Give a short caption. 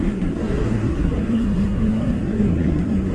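KTM 390 Adventure's single-cylinder engine accelerating hard through the gears.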